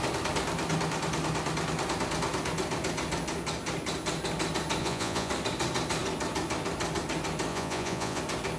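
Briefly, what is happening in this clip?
Portable computerized embroidery machine stitching, its needle mechanism running in a rapid, even chatter of stitches, a test run after the bobbin case has been replaced.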